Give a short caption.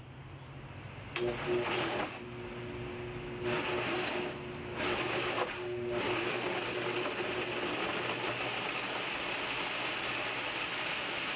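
Homemade motor-driven flail thresher, a plywood drum turned by an electric motor through a V-belt, starting up and running loudly as it beats rye heads.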